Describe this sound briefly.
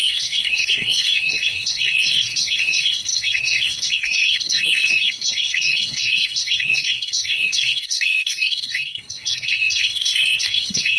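Tailorbirds (prenjak lumut with red-headed prenjak) calling in a bird-lure recording: fast, continuous high-pitched chirping, broken by two short pauses.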